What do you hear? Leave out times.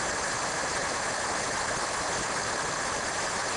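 Waterfall cascading over sloping rock ledges: a steady, even rush of falling water.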